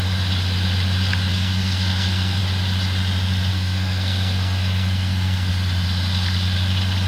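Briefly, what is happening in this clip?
Self-propelled potato harvesters at work: a steady diesel engine drone with a broad machinery clatter on top.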